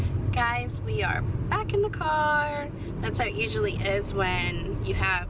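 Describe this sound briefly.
A woman talking inside a car, over the car cabin's steady low rumble of engine and road noise.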